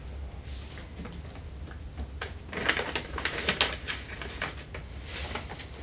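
Paper rustling as sheets are handled and leafed through, with a cluster of crisp rustles and crinkles in the middle, over a faint steady room hum.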